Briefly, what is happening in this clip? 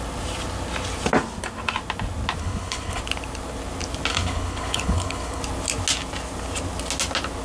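Scattered, irregular clicks and taps as a cat grabs a green stick toy with its paws and bites it against the desktop.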